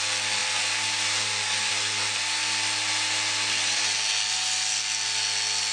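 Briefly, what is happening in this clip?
A few faint taps and handling noises.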